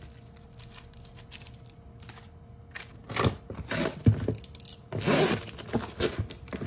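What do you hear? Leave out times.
Cardboard parcel and plastic sticker sleeves being handled and torn open.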